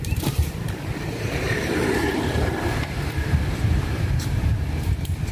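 Two-stroke chainsaw idling with a steady low rumble.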